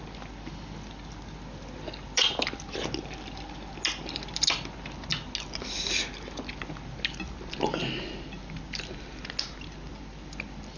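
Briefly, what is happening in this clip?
Close-miked eating of amala and ogbono soup with meat by hand: irregular wet lip smacks, clicks and chewing.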